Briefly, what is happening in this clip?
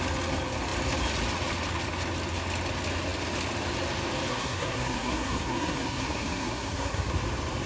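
Kubota DC-105X combine harvester's diesel engine running steadily as the machine cuts rice: an even, low drone with a mechanical whir over it.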